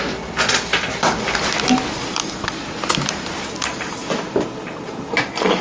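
Computer keyboard and mouse clicking: irregular sharp taps, two or three a second, with short gaps between them.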